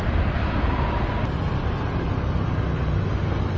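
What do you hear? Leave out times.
Boeing 737 jet engines at takeoff power, the roar fading as the airliner rolls away down the runway.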